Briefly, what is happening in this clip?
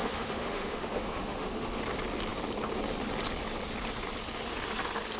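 Mountain bike rolling fast down a dirt trail: a steady rush of tyre noise and wind on the microphone, with a few sharp clicks.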